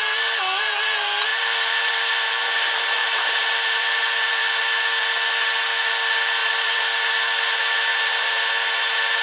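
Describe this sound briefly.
Small quadcopter drone hovering, its propellers whining at a steady pitch that wavers and steps up and down a little.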